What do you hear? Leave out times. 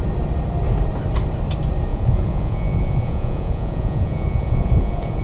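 Cabin noise of an Airbus A321 taxiing: a steady low rumble from the idling engines and the rolling airframe, with a few faint clicks.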